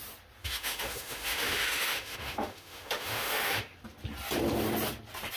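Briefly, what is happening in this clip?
Handling noise from unboxing a boxed tool chest top: packaging rustling and scraping.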